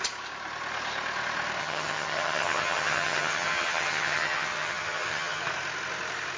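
Tractor-mounted single circular saw cutting through hedge stems over the tractor engine running: a steady rushing noise that swells to its loudest about three seconds in, then eases. A sharp click just after the start.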